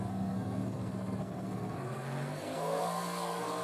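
Two drag-racing cars' engines held at steady high revs on the start line, then launching about two and a half seconds in, the engine note rising as they accelerate away down the strip.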